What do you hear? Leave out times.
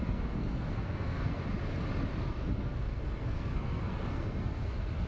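Motorcycle running at a steady cruise, its engine note under a constant rush of wind and road noise, with no gear changes or sharp revving.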